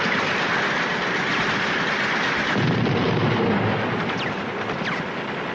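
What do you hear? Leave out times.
Battle gunfire on a film soundtrack: sustained rapid strings of shots.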